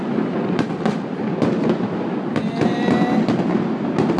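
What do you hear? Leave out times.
Fireworks display.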